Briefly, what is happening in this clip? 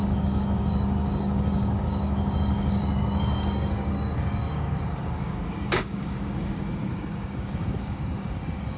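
Scania DC12 59A inline-six diesel of a 350 kVA generator set running steadily at constant speed, a low hum with a steady tone.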